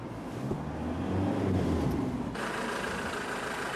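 Ford Transit van driving, its engine humming low, heard first from inside the cab. About two and a half seconds in, the sound switches abruptly to the outside, where a steady hiss joins the engine as the van pulls up.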